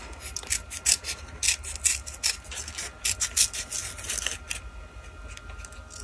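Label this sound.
scissors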